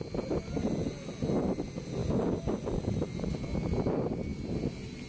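Wind buffeting the microphone on a fishing boat's open deck in rough weather: an uneven, gusting rumble over a faint steady hum from the boat's machinery. The gusts ease about four and a half seconds in.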